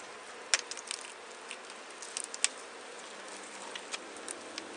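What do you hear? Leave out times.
Honeybees buzzing steadily on the comb, with a serrated knife scraping and crackling as it cuts through beeswax honeycomb, in sharp strokes several times.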